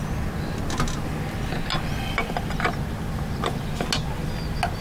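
Sharp metallic ticks and light scraping from a lug nut being spun by hand onto a car wheel stud, about seven clicks at uneven spacing.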